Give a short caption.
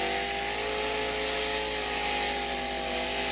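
Modified garden-size pulling tractor engines running hard under load while dragging a pulling sled. The first engine holds a steady high-revving note and grows louder.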